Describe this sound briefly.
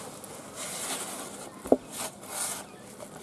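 Hands pressing and rubbing raw chicken drumsticks into a dry flour coating on a steel plate: soft rustling, scraping swishes in short bursts.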